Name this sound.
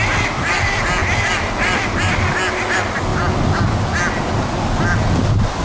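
bird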